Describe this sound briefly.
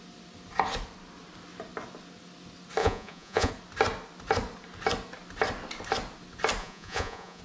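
Chef's knife chopping carrot on a wooden cutting board.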